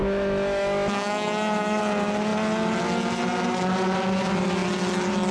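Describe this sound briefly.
Racing touring-car engines. First heard from inside the cockpit, one engine holding a steady high note.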